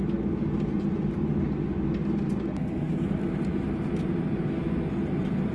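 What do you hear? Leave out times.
Steady cabin noise inside a jet airliner on the ground: a low rumble and rush from the engines and air conditioning.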